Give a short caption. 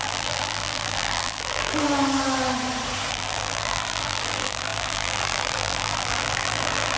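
Hot-spring water pouring steadily from a wooden spout into a bath, a continuous splashing hiss.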